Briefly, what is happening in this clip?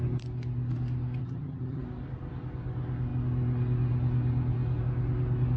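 A low, steady engine drone with a hum and overtones, slowly swelling and fading in loudness.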